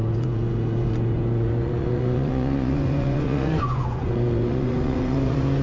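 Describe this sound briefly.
Nissan S13's turbocharged SR20DET four-cylinder engine pulling hard, heard inside the cabin.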